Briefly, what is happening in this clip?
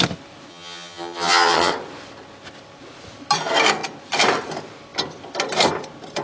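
Sharp metallic clinks and rattles of a stainless steel percolator coffee pot being handled.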